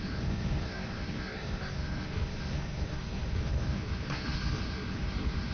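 Steady low electrical hum with a constant hiss, with one sharp click about three and a half seconds in and a few faint ticks near the end.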